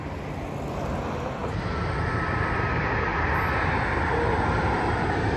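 Jet airliner approaching low on final with its landing gear down, its engine noise building steadily louder, with a faint high whine in the middle.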